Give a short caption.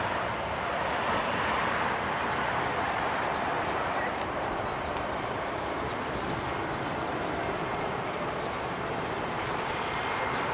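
Boeing 747-400 freighter's four jet engines whining at taxi power as it turns onto the runway.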